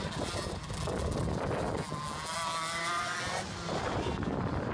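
Go-kart engine running at speed as the kart drives past, its note holding clearly for a second or so near the middle before fading back into a rougher noise.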